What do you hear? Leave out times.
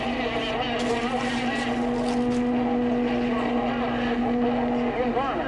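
CB radio transmissions: garbled, overlapping voices heard through a radio speaker, too muddled to make out.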